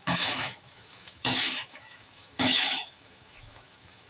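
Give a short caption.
Metal spoon stirring a bubbling coconut milk and brown sugar mixture in a metal wok.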